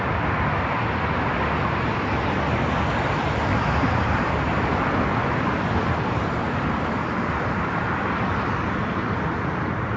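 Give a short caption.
Light road traffic: a steady rush of distant vehicles on the road.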